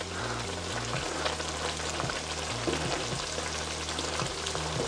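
Fish in tomato sauce simmering in a wok, with a soft sizzle and bubbling, while a wooden spatula stirs through it with scattered light taps and scrapes against the pan.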